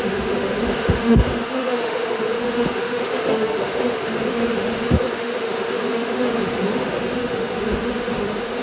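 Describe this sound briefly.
A crowd of honeybees buzzing and flying at a hive entrance: a steady, many-voiced hum.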